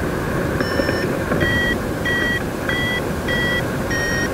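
Paraglider variometer beeping, short pitched beeps about one and a half a second, the pitch rising slightly and then falling again. The beeps are the instrument's signal that the glider is climbing in lift. Under them is a steady rush of wind on the microphone.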